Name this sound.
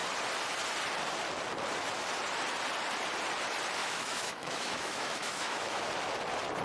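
wind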